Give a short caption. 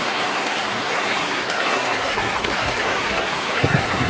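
Steady rushing of a mountain river's flowing water, an even hiss with no rhythm.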